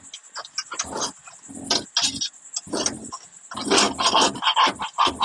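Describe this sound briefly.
Metal knife and spatula scraping and clinking against a stainless steel pan, prying up a pan pizza whose crust is stuck to the bottom.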